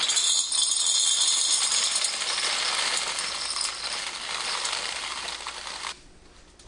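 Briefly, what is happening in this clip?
Dry beans poured out of a foil-lined, partly baked pie crust.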